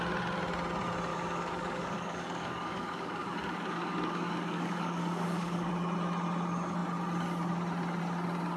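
LG Roboking robot vacuum cleaner running on carpet: a steady low motor hum over the even whirring hiss of its suction fan and brushes.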